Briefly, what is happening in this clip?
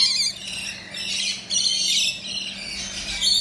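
A flock of lorikeets, rainbow lorikeets among them, calling: many high-pitched squawks and chatters in quick succession, overlapping one another, over a steady low hum.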